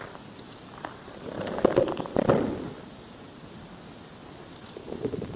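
Rustling and clicking handling noise on a lecture recording, with a louder cluster of knocks about one and a half to two and a half seconds in.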